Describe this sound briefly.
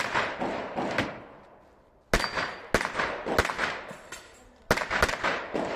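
Pistol-caliber carbine fired in fast strings of several shots at a time, with short pauses between strings as the shooter moves. Each shot rings out with an echo.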